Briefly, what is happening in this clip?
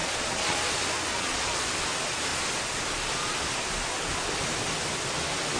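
Water discharge from the stone arch aqueduct of Tsujun Bridge: heavy jets of water gushing from the side of the bridge and falling into the river below, a steady rushing noise.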